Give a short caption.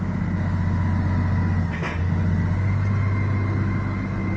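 Caterpillar 980C wheel loader's diesel engine working under load, its note stepping up and down as it is throttled, with a high whine gliding up and down over it. A few sharp knocks come now and then.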